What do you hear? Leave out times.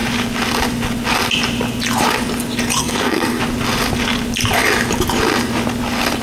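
Close-up crunching and chewing of frozen humidifier frost chunks and packed snow, crisp crackling bites one after another.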